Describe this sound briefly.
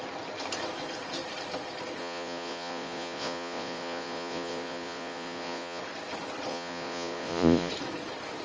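Kitchen tap running steadily in a thin stream into a stainless steel sink.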